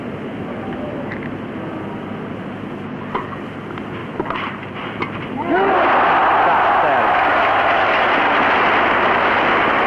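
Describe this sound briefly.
Crowd noise from a packed grandstand at a tennis match.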